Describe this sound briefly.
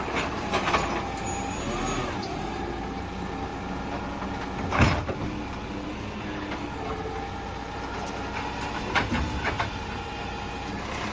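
Volvo garbage truck with a Superior Pak automated side-loader body: the diesel engine runs with a hydraulic whine as the arm grips a wheelie bin and lifts it up to tip, with clanks and knocks from the arm and bins.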